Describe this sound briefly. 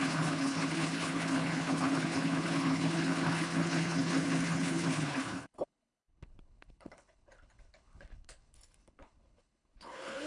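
Electric mixer grinder running steadily, its blades grinding a wet masala of onion, green chilli, coriander, cumin and peppercorns in a steel jar.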